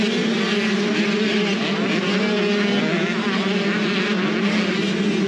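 Several motocross bikes running on a dirt track, their engines revving up and down through the gears so the pitch keeps rising and falling in a dense, continuous drone.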